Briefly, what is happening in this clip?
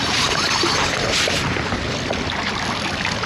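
Steady wash of waves and moving water, with a few faint clicks.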